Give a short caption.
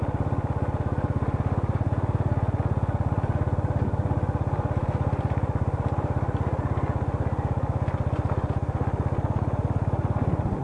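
Small motorcycle engine running at low speed.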